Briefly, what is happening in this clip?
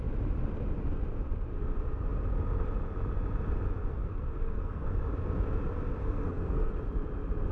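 Wind rushing over the microphone of a Yamaha NMAX 155 scooter being ridden along a road, its single-cylinder engine and drive running steadily under the wind.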